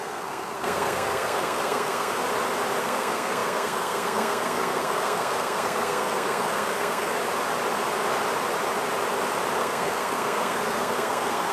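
Swarm of honeybees buzzing steadily at a hive box as they settle in, many fanning their wings at the top bars; the fanning is taken as a sign that the queen is inside and that they are calling the rest of the swarm in. The buzzing gets louder about a second in and then holds steady.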